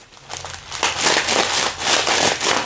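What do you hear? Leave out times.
Plastic packet of chicken Wai Wai instant noodles crinkling as the dry noodles are crushed and broken up, a dense run of crackles and crunches.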